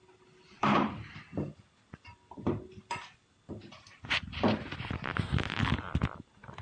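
A sharp clatter about a second in, then hands mixing in a stainless steel bowl, with the bowl knocking and scraping on a wooden cutting board between about four and six seconds in.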